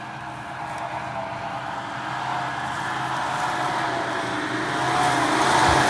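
Land Rover Discovery's engine running under load as it crawls along a muddy, rutted track, its pitch wavering with the throttle and growing steadily louder as it comes closer. There are a couple of short low thumps near the end.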